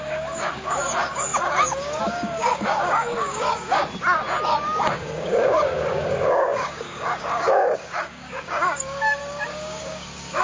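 A pack of harnessed sled dogs calling over one another: high whines and howls that rise and fall, some held for a second or more, mixed with sharp yips and barks throughout.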